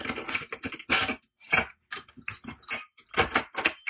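Metal clicking and clattering as the chrome overflow faceplate of a bathtub trip-waste assembly is lifted off and its brass trip-lever linkage rod is drawn up out of the brass overflow tube, rattling against it. The clicks come in irregular clusters with short pauses.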